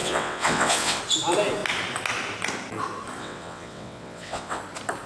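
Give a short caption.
Table tennis rally: the celluloid-type ball being struck by rubber-faced bats and bouncing on the table, a quick series of sharp clicks.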